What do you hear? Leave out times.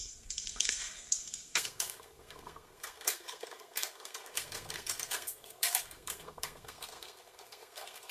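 Small ratchet wrench clicking rapidly as it backs out an 8 mm trim-panel bolt on a Briggs & Stratton small engine.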